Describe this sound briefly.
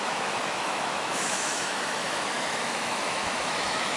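Rushing mountain river water: a steady, even rush with no breaks.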